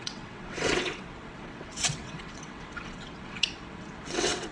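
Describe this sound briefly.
Close-up eating sounds: crunchy chewing and biting of bok choy, with several short slurps of ginger chicken broth from a wooden spoon.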